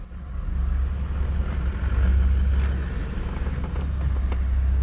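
Toyota LandCruiser 79 series four-wheel drive driving along a sandy track, heard from inside the cab: a steady low engine and drivetrain rumble with tyre and road noise, and a couple of light ticks near the end.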